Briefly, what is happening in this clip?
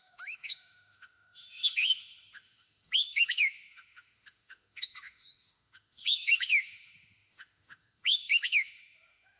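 Red-whiskered bulbul singing.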